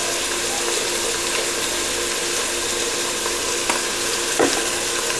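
Ground beef and onions sizzling steadily in a stainless steel stockpot, over a faint steady hum, with a couple of faint taps in the second half.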